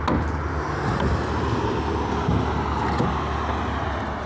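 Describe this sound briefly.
Scattered sharp knocks of wooden planks being set down and struck with a hammer on a timber frame, some coming in quick pairs. Steady road traffic runs underneath.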